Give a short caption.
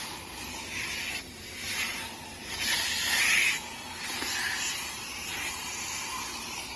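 Vacuum cleaner running, its hose nozzle sucking dirt and grass bits off a pickup truck's door sill.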